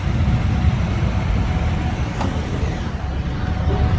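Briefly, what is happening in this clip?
Steady rushing noise of a heavy rain and hail storm, with cars driving through a flooded street and a low rumble throughout. A couple of faint ticks stand out.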